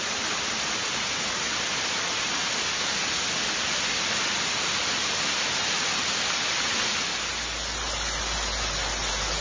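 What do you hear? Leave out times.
Small waterfall cascading over rock ledges into a creek: a steady rushing of water.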